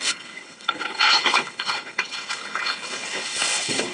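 Small metal parts and hand tools clinking and scraping against each other, with a sharp clatter about a second in followed by lighter scattered clicks.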